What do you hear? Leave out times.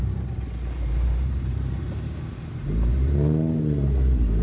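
Small ATV (quad bike) engines running along a dirt trail.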